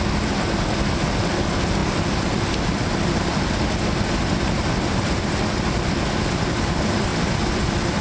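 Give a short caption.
Ram 1500 pickup's engine idling, heard up close in the engine bay: a steady, unchanging running noise with a low hum.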